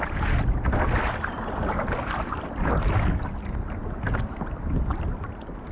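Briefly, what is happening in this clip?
Wind buffeting the microphone, with choppy wind-driven waves slapping and splashing repeatedly against the bow of a sea kayak.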